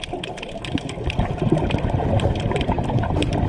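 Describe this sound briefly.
Muffled underwater rushing and bubbling picked up by a GoPro inside its waterproof housing on a scuba dive, with many short sharp clicks scattered through it.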